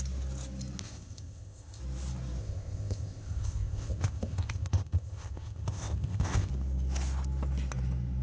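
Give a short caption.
Handling noise from a camera being moved around.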